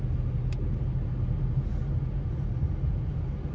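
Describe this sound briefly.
Car driving: a steady low engine and road rumble.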